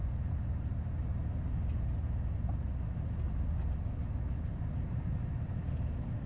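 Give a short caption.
Vehicle engine running with a steady low drone as it rolls slowly, heard from inside the cab.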